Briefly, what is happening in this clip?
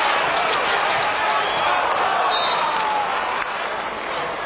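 Basketball game in an arena: a ball bouncing on the court under a steady crowd murmur.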